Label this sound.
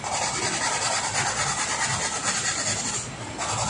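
colour pencil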